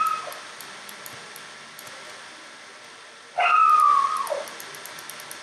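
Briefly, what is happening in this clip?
Three short, high whining calls, each falling in pitch.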